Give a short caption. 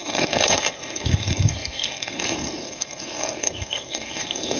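Rustling and crackling of grass and undergrowth being pushed through and grabbed by hand.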